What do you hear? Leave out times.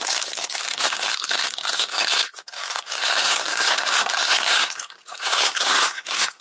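A grey mailing package being torn open and unwrapped by hand: irregular crinkling, crunching and tearing of the packaging.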